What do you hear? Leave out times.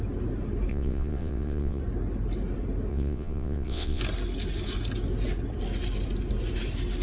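Steady low rumble of a car idling, heard inside the cabin.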